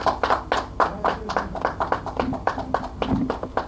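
Scattered applause from a small audience, the separate hand claps distinct, thinning out near the end.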